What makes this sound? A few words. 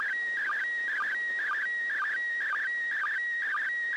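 SSTV signal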